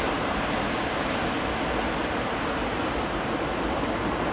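Jet airliner engines, a loud, steady rush of noise with no breaks.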